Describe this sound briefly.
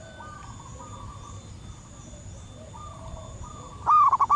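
Zebra dove cooing.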